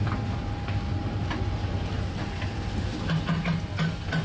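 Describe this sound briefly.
Metal spatula and ladle clanking and scraping in a large wok as radish cake is stir-fried, over a frying sizzle.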